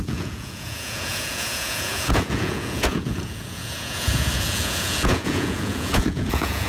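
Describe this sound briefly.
Aerial fireworks bursting overhead.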